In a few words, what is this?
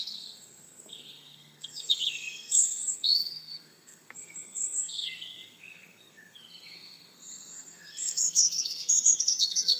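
bird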